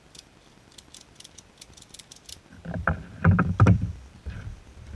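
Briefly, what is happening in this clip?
Metal hardware of a ratchet tie-down strap clinking faintly.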